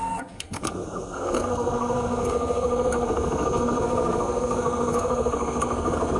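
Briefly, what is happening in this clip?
Richpeace CNC quilting sewing machine running as it stitches leather.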